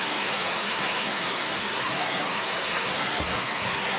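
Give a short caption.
Steady rush of a shallow stream running over rocks.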